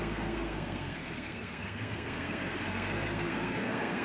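Heavy truck's diesel engine pulling slowly up a steep mountain grade, a steady low rumble mixed with road noise, heard from the cab.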